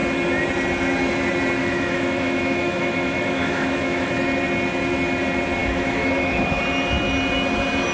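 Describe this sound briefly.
Electric 9-inch dustless drywall sander running on low speed with 60-grit paper against a boat's bottom paint, its hose drawing through a shop vacuum that runs steadily.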